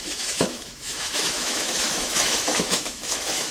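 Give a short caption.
Clear plastic wrapping sheet crinkling and rustling in irregular crackles as it is pulled about and cut open by hand.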